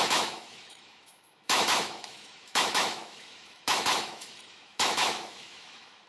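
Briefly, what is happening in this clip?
FN SCAR 16S semi-automatic rifle firing 5.56 mm rounds: dozens of sharp shots at an uneven pace, often two or three in quick succession.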